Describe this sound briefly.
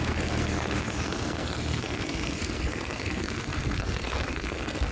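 A car passes on the wet road, its tyres hissing on the wet asphalt.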